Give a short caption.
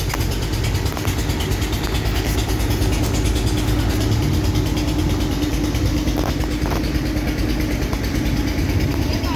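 Strong wind buffeting the microphone: a low, uneven rumble that runs on without a break.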